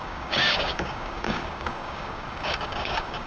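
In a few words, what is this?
handling noise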